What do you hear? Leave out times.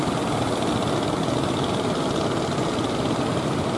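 Fishing boat engine running steadily.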